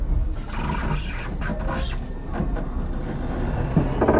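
Tobu 30000 series electric train running between stations, heard from inside a motor car: a steady low rumble of wheels on rail and running gear. There is a short louder burst near the end.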